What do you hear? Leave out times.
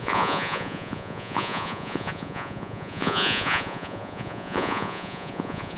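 Tennis ball struck with rackets in a rally.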